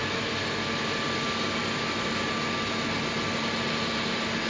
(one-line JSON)
{"title": "Scierie d'en Haut, Saint-Hubert, Belgique - Turbines in the micro hydroelectric power plant", "date": "2022-05-28 12:30:00", "description": "Turbines dans la microcentrale hydroélectrique du Val de Poix.\nTech Note : SP-TFB-2 binaural microphones → Olympus LS5, listen with headphones.", "latitude": "50.02", "longitude": "5.29", "altitude": "328", "timezone": "Europe/Brussels"}